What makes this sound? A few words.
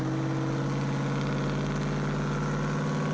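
truck engine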